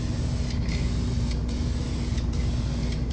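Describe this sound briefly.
Aerosol can of oil-based spray stain hissing as it is sprayed in long passes. The spray breaks off briefly many times between strokes. A steady low hum runs underneath.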